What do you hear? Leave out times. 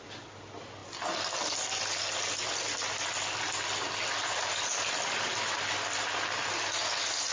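Breadcrumb-coated corn cheese balls deep-frying in hot oil in a wok.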